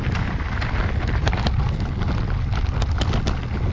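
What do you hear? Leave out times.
Mountain bike rolling down a dirt trail, heard from a camera mounted on its rear triangle: a steady heavy rumble of tyres and wind, with frequent knocks and rattles from the chain and frame over bumps.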